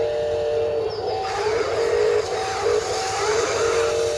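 Electric motors and gearboxes of a Huina 583 RC wheel loader whining as the loader pushes its bucket into gravel. The whine keeps dropping out and coming back with a short rise in pitch as the motors start and stop.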